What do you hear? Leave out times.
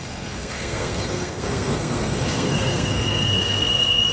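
Double-stack container well cars of a freight train rolling past, a steady noise of steel wheels running on the rail.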